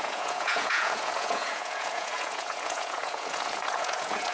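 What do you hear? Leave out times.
Shrimp bubbling and sizzling steadily in a simmering sauce in a nonstick skillet.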